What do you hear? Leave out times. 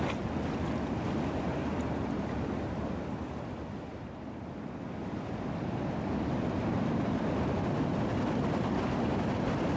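Seawater washing over and around shoreline rocks: a steady rushing surf noise.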